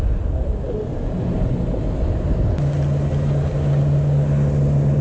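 Wind buffeting the camera microphone, a loud, even low rumble. A steady low hum sets in about three seconds in and holds.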